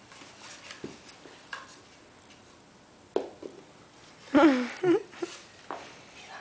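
Light scattered taps and clicks on a hardwood floor as a kitten bats a grape around. A short vocal sound, rising and falling in pitch, comes about four and a half seconds in and is the loudest thing heard.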